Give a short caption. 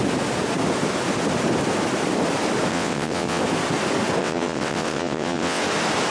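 Ocean surf breaking and washing in over the sand between pier pilings: a steady, loud rush of foaming water.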